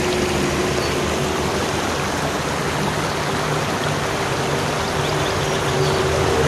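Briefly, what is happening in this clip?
Shallow mountain river running steadily over a rocky bed, a continuous rush of water over riffles and stones.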